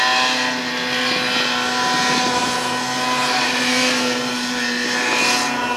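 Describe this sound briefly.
Snowmobile two-stroke engine running at high, fairly steady revs.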